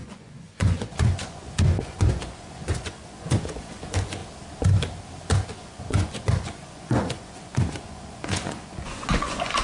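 Footsteps of bare feet climbing wooden stairs: a string of soft thuds, about two to three a second, starting about half a second in.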